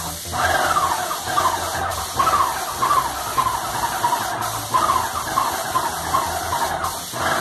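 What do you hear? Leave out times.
Graco Magnum LTS 15 airless paint sprayer spraying paint: a steady hiss at the gun.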